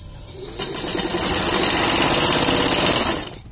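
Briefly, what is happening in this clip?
Sewing machine stitching along a fabric edge.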